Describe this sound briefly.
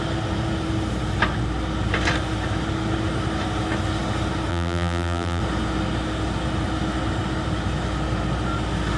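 JCB backhoe loader's diesel engine running steadily under load while the backhoe arm digs, with a steady hum and a few brief knocks scattered through.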